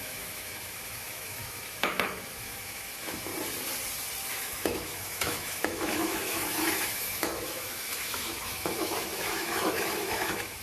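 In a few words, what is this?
frying pan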